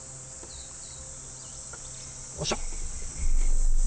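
Insects shrilling steadily in a high, even drone, with a few faint short chirps about half a second in. From about three seconds a loud, low rumble takes over.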